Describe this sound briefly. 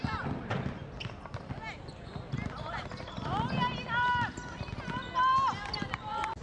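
Players' voices shouting and calling to each other across a football pitch during play, in short, high-pitched calls, with occasional sharp thuds of the ball being kicked.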